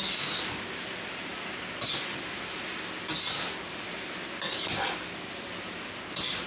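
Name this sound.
spatula and pan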